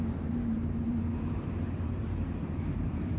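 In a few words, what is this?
traffic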